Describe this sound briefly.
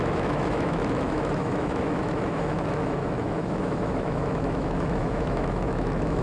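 Falcon 9 first stage's nine Merlin 1D engines firing during ascent.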